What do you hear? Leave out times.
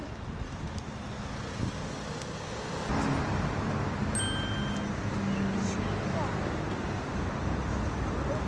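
Steady street traffic noise from road vehicles.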